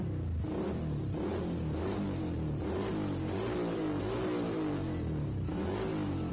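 Yamaha New Vixion Advance 150 cc single-cylinder fuel-injected engine, running on an aftermarket BRT ECU, revved hard again and again through a short PDK aftermarket muffler. Its pitch climbs and drops back about once a second in a loud, even roar.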